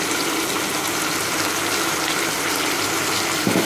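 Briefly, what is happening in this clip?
Cauliflower frying in masala in a nonstick pan, with a steady sizzle.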